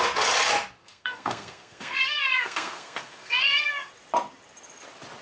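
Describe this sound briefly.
Small knocks and clicks of hand work on wood.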